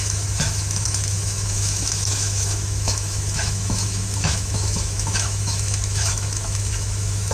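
Cooked rice being stirred and turned with a spatula in a nonstick frying pan over heat. A light, steady sizzle runs throughout, with scattered short scrapes of the spatula against the pan, the sharpest about halfway through, over a steady low hum.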